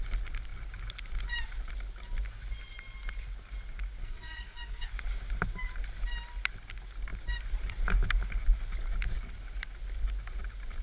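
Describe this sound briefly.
Mountain bike rattling and clattering over a rough, leafy forest trail at speed, under heavy wind rumble on a chest-mounted camera's microphone.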